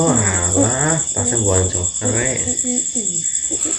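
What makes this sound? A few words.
cricket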